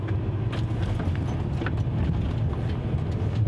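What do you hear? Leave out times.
Mercedes-Benz Actros truck's diesel engine running at low road speed, heard from inside the cab: a steady, loud low drone as the lorry rolls slowly along.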